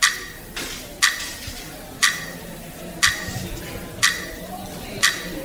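Quiz answer timer ticking, six sharp clicks one second apart, each with a brief ringing tone: the countdown of the team's time to answer.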